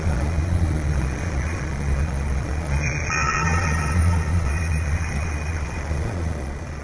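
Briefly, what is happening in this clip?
A steady, loud, deep rumbling noise.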